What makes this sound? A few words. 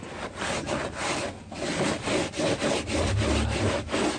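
cloth wiping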